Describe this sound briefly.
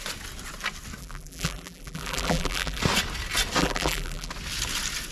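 Footsteps crunching through snow and dry brush, with several sharp cracks of dry sticks and branches being snapped and handled.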